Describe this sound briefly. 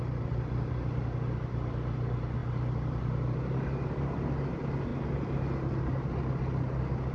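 A vehicle's engine running steadily, a constant low hum with motion noise.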